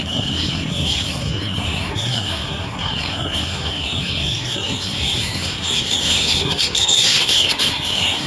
Island - Lake Jokulsárlon with floating icebergs and many seagulls around